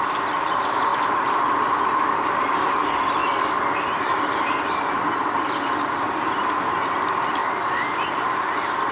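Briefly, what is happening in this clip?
Wild garden birds singing and calling over steady background noise.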